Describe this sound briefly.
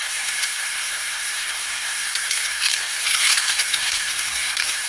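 LEGO Power Functions motor and gear train of a toy shredder whirring steadily.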